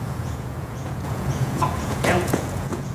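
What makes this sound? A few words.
whoosh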